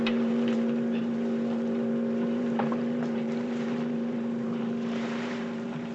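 A boat engine drones steadily at a constant pitch over wind and water noise, with two short knocks early on.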